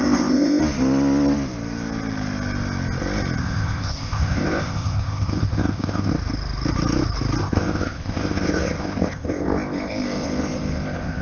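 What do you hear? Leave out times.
Enduro motorcycle engine heard on board at race pace, its revs rising and falling again and again as the rider works the throttle.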